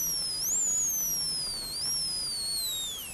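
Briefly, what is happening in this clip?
Peugeot 106 XSI rally car engine heard from inside the cabin, pulling hard through the gears: the revs climb and drop sharply at each upshift, with a high whine rising and falling along with them.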